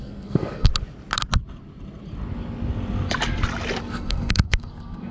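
A small fish dropped back into the canal, landing in the water with a splash about three and a half seconds in. Sharp clicks and knocks come before and after it, from fishing line and tackle being handled.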